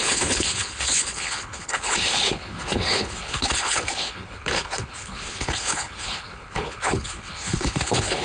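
Panini Adrenalyn XL trading cards being handled: faint rustling with scattered soft taps and clicks as the cards are moved and sorted.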